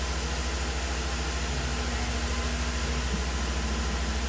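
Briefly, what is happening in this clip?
Tormach PCNC 1100 CNC mill running.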